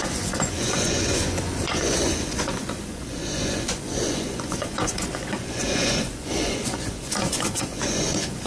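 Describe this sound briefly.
Nylon paracord rustling and rubbing as its ends are fed and pulled through a tight weave, with irregular scrapes and small sharp clicks from a thin metal fid.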